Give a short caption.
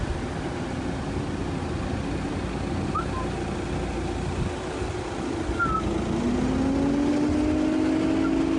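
Car engine and road noise through an open car window.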